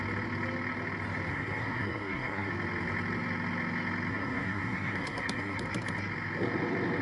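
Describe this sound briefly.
Amutec red tractor kiddie ride running, giving a steady engine-like drone with a held hum.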